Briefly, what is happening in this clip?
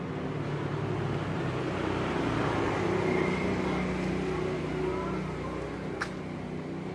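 Steady low rumble of a running motor vehicle engine, its pitch wavering a little.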